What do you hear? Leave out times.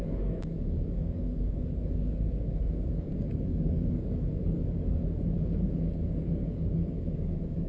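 Steady low rumble of engine and road noise inside a moving Honda car's cabin.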